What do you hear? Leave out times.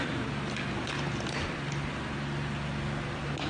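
Plastic toy building blocks clicking and clattering as they are snapped together and picked out of a pile.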